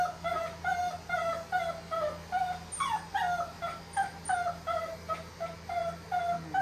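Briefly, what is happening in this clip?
Shih Tzu puppy whimpering in a long string of short, falling, high cries.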